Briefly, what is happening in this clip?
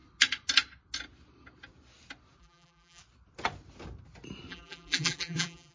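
Metal-on-metal clicks and clinks of a wrench working a torque-converter bolt on the flexplate as it is loosened.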